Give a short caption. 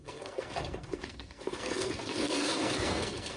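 Feed and buckets being handled: irregular rustling and scraping.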